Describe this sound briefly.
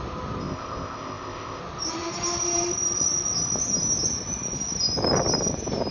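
Articulated B2-class tram moving off and passing close by.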